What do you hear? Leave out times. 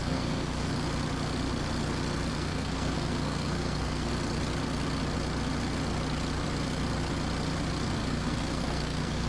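Steady engine drone from a Batco belt conveyor's engine running under load while it loads corn into a semi trailer, with a grain dryer running nearby.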